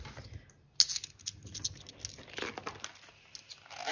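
Coins and paper being handled on a table: a sharp click about a second in, followed by scattered rustling and crinkling.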